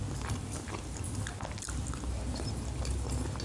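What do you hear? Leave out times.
A person chewing a mouthful of battered sweet-and-sour chicken close to the microphone, with many small irregular wet mouth clicks, over a steady low hum.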